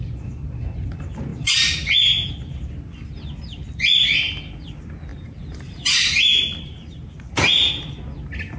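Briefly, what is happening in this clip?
Sparrow nestling chirping.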